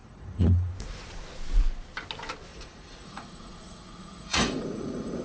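Two dull knocks of a metal pot and its lid being handled, then a sharp click as the knob of an Iwatani portable butane stove is turned and its igniter fires. The gas burner lights and hisses steadily under the pot.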